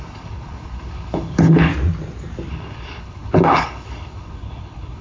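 Two sharp knocks of hard objects on a wooden workbench, about two seconds apart, over faint room tone.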